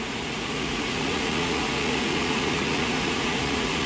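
Steady low hum with an even hiss over it and no other event: room tone.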